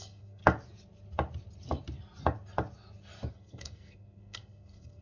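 Wooden rolling pin knocking and rolling against a silicone mat on the counter as bread dough is rolled out: a quick string of sharp knocks over about three seconds, the first the loudest, and one more knock a little later.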